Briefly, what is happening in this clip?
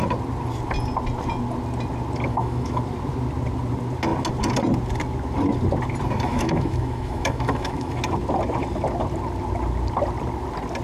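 Metal chain and rope being handled aboard a small fibreglass dinghy: irregular clinks and knocks.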